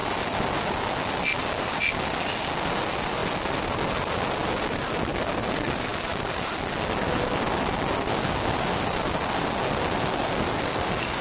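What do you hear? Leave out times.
Loud, steady hiss of static-like noise with a constant high-pitched whine over it, unchanging throughout.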